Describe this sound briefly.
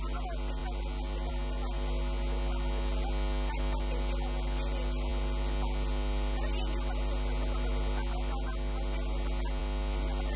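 Steady electrical mains hum: a low, even buzz with a stack of overtones that holds unchanged throughout.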